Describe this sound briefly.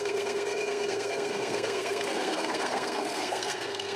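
Bench drill press drilling through a square steel tube.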